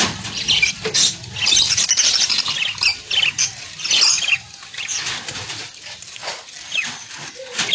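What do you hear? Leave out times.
Caged birds flapping their wings and giving short high-pitched calls now and then, with sharp clicks and rattles from the wire-mesh cages as a hand pushes leaves in through the mesh.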